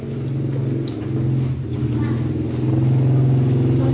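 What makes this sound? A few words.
engine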